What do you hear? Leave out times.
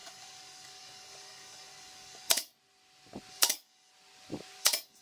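Sharp knocks of MDF panels and a plastic speaker baffle being handled and set against each other while a wooden speaker box is assembled, in two clusters with a quiet stretch between, over a steady background hum.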